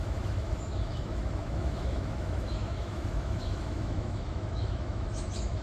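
Short, high bird chirps about once a second over a steady low rumble, with a few sharp clicks a little over five seconds in.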